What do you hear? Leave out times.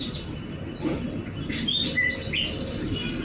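Several small birds chirping and twittering, with many short high calls scattered throughout over a faint steady hum.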